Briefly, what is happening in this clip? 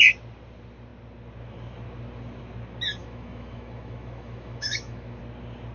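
A cat meowing.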